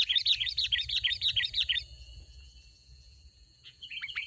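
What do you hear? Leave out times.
Sooty-headed bulbul (kutilang) calling in fast, chattering bursts of rapid notes.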